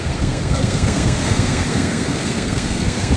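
Sea surf washing against a rocky shoreline, with wind rumbling on the microphone.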